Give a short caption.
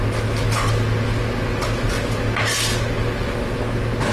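Kitchen knife dicing tomatoes on a cutting board.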